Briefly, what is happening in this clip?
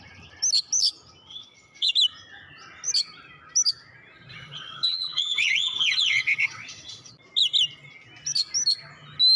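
Oriental magpie-robin singing loudly.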